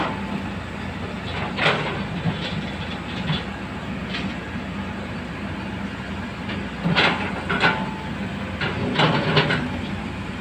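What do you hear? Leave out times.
Diesel engines of an excavator and dump trucks running steadily.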